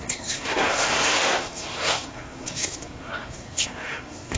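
Rustling of forest-floor vegetation and leaf litter, with scattered small snaps and ticks. A longer rustle rises and fades about a second in.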